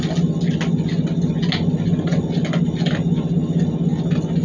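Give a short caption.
A dog eating from a bowl.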